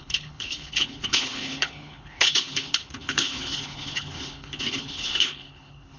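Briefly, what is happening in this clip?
Metal vent slider under a charcoal kettle grill's ash pan being pushed back and forth by its lever: irregular metallic scraping and clicking.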